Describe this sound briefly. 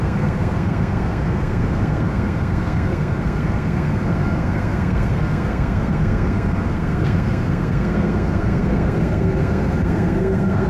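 Belo Horizonte metro electric train running: a steady low rumble with a thin, constant whine on top.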